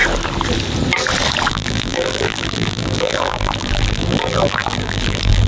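Wooden spatula stirring whole shrimp in simmering liquid in a wok, sloshing and scraping in strokes about once a second over the steady bubbling of the pot.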